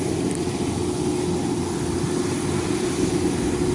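Kubota DC-93 combine harvester running steadily as it cuts ripe rice, engine and threshing machinery making a constant hum with one steady tone.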